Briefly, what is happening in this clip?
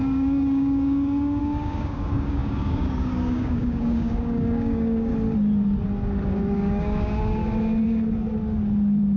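Legend car's Yamaha four-cylinder motorcycle engine heard from inside the cockpit, running at part throttle with its pitch wandering up and down as the driver works the throttle.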